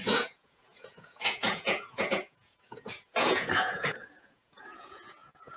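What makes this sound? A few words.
breathing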